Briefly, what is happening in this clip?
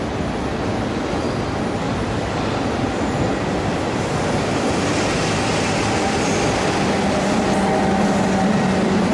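CPTM 1600 series electric multiple-unit train pulling out of the station and gathering speed past the platform: a continuous rumble of wheels on rail.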